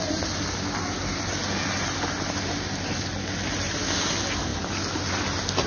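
Kebabs sizzling steadily on a charcoal grill, with a single short crackle about five and a half seconds in.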